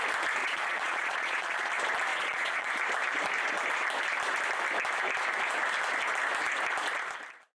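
Many people clapping together, a steady applause from lines of players, officials and spectators; it fades out quickly near the end.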